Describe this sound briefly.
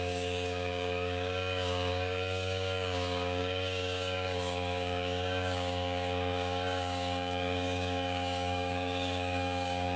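Backpack brush cutter engine running at high speed, its pitch wavering a little as the cutting head works through tall wet grass.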